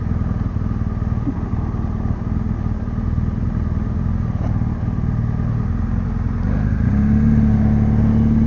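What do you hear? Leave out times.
Motorcycle engine running under a steady low rumble of wind and road noise.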